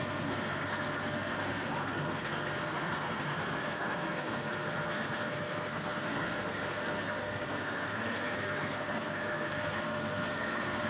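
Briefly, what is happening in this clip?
Motor-driven soybean washing machine running steadily, an even mechanical hum with a faint steady whine, as its paddles churn the soybeans in the tub.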